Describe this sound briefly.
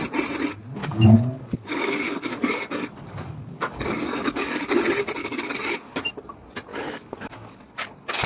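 A hand file rasping over the old wooden handle stub lodged in a steel hammer head's eye, in repeated scraping strokes with short pauses between them, wearing the wood down to the head.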